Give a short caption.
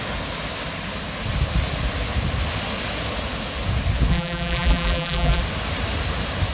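Steady rush of water spilling over a small weir.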